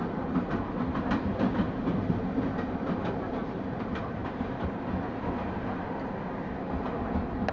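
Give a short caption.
EP2D electric multiple unit running at speed: a steady rumble of the wheels and running gear on the rails, with scattered clicks as the wheels pass over rail joints.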